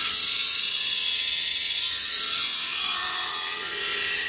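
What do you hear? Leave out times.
Bench grinder wheel grinding a steel spade blade: a steady hissing grind over the motor's hum.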